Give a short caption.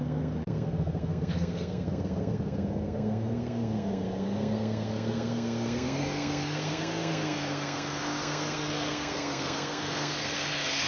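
Case IH light super stock pulling tractor's turbocharged diesel engine running hard under load, its pitch dipping and climbing.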